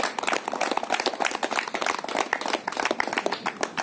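A small group of people clapping in applause, a dense, irregular patter of hand claps.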